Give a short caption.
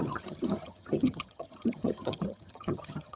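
Small waves slapping and lapping against the hull of a small boat at anchor, in irregular choppy bursts, with a few sharp knocks.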